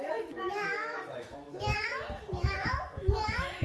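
Young children's voices, calling and babbling at high pitch. A run of low thumps comes in the second half.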